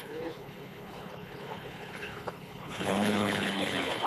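A steady low vehicle engine idle, with people's voices in the background and a louder, drawn-out voice sound about a second long near the end.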